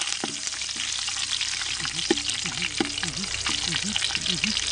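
Fresh curry leaves sizzling in hot oil in a cooking pot: a steady frying hiss with scattered sharp pops.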